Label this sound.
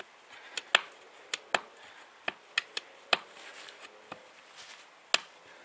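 tyre lever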